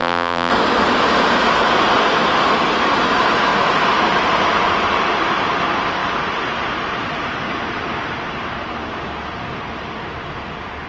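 A train running along the line, its noise fading steadily as it draws away.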